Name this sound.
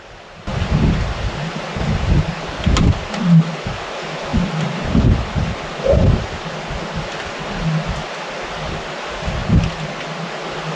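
lake ice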